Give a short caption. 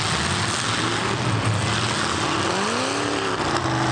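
Several V8 demolition derby cars running hard together.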